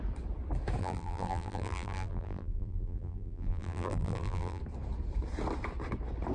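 Pages of a picture book being turned and the book handled: paper rustling and small clicks, with one stronger knock about three and a half seconds in.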